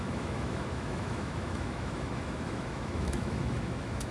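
A car driving on the highway: a steady rumble of engine and tyre noise.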